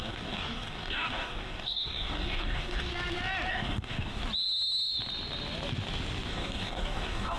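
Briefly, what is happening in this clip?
Steady rain falling on an umbrella, with wind rumbling on the microphone and footballers shouting across the pitch now and then.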